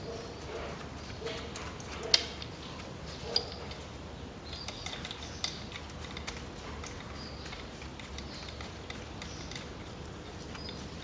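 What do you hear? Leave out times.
Scattered light clicks and small knocks of plastic and metal as the ignition coil pack is handled and seated back over the spark plugs on the engine's valve cover.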